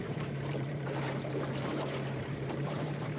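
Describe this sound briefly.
Small outboard motor running at trolling speed, a steady low hum, under wind on the microphone and water splashing against the aluminium hull.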